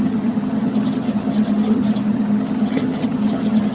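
Fiberglass scratch brush rubbing across a small model-locomotive motor's commutator, scrubbing off built-up carbon: faint, light scratching over a steady low hum.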